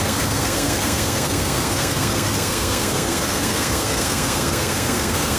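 Steady rushing of river water, an even noise with no strokes or breaks.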